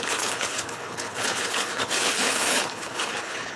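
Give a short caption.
Packaging unwrapped by hand: paper and plastic bubble wrap crinkling and rustling in an irregular run of crackles, with a few sharper snaps.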